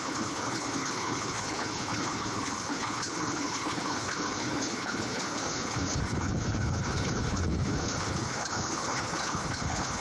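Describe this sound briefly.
Flour mill (chakki) and oil expeller machinery running steadily with a constant mechanical drone and hiss.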